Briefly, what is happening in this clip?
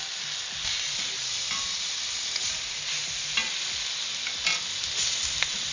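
Vegetables sizzling steadily on a hot griddle plate over a ceramic kamado grill, with a handful of sharp clicks and scrapes from a metal spatula against the griddle as the pieces are flipped.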